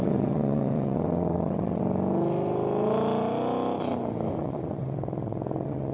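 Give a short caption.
Cars pulling out of a parking lot one after another, their engines accelerating past.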